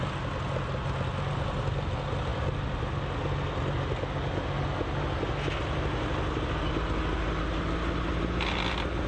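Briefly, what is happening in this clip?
Massey Ferguson 35 tractor engine running steadily as the tractor drives across the field.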